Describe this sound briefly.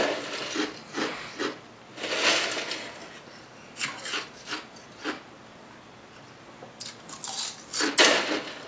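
Eating sounds: a utensil clinking and scraping against a dish.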